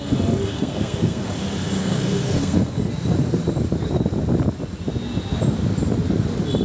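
Road traffic noise heard while riding along a busy city street: a loud, dense rumble of engines and tyres that flutters unevenly.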